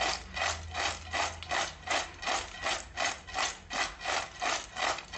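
Crisp fried rice-flour chips tossed in a steel bowl, rustling and scraping against the metal in an even rhythm of about two and a half strokes a second as they are mixed with salt and chili powder.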